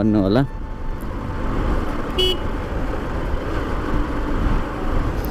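Steady rushing noise of a 150 cc motorcycle being ridden, with wind on the microphone. One short horn toot sounds about halfway through.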